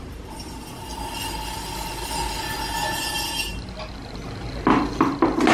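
Cutting wire drawn through the clay under a freshly thrown espresso cup on a turning potter's wheel: a faint steady hiss with a thin whine that stops about three and a half seconds in. Near the end comes a quick run of sharp knocks and clinks, louder than the wire.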